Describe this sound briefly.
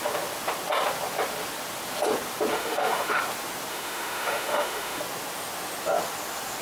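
Irregular knocks and clatters of objects being picked up and put down while rummaging for tools, about a dozen light strokes.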